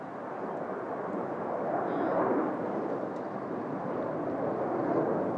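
Jet noise from a formation of four U.S. Navy F/A-18 Hornets passing overhead. It is a steady, loud noise that swells slightly about one and a half seconds in.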